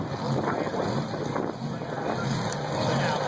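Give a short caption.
Supercharged drag cars idling at the starting line, a steady low pulsing rumble, mixed with voices talking close by and wind on the microphone.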